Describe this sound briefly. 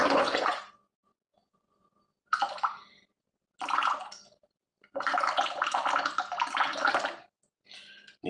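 Water poured from a tall aluminium drink can into a cup.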